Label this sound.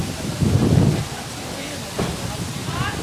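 wind noise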